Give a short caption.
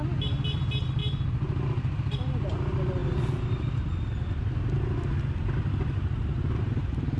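A motorcycle engine running steadily while being ridden.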